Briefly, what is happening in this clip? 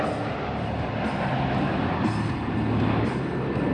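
Northrop F-5N Tiger II jet fighters flying past.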